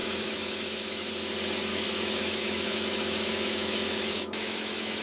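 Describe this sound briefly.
A sandblaster gun blasting abrasive at a small rusty steel calendar plate to strip the rust.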